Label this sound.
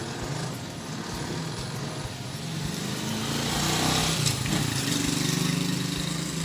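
engine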